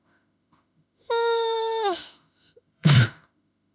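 A man's high, held hum, steady for about a second before it sags in pitch and fades, followed about three seconds in by a short, loud puff of breath like a scoff.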